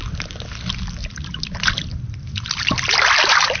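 Largemouth bass let go by hand into shallow water, with a splash and slosh of water near the end, over a steady low rumble.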